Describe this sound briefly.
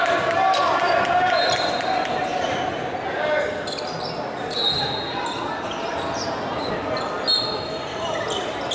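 Basketball game sounds in a large gym: a ball bouncing on the hardwood floor, mixed with players and spectators shouting and talking. The sound echoes through the hall.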